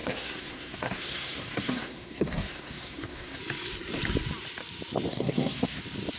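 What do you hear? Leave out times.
Chopped tomatoes sizzling in a hot aluminium pressure-cooker pot, with a metal skimmer clicking and scraping against the bowl and pot as they are tipped in and stirred.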